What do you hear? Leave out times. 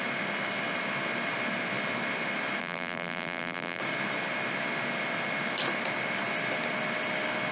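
Steady background hiss of a desk recording setup.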